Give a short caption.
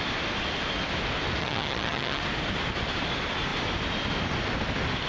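Electric angle grinder running steadily, its disc cutting a groove along a marked line in a rendered concrete wall. A continuous high motor whine sits over the gritty grinding noise.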